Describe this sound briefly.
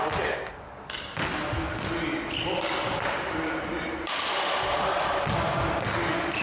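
Badminton footwork on a sports-hall court: shoes squeaking and thudding on the floor as the player lunges and moves, with racket-on-shuttle hits.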